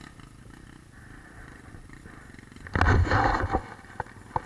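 Honda XR600's single-cylinder four-stroke engine idling low, then a loud burst about three seconds in as the bike lurches forward on the trail, followed by a few sharp knocks.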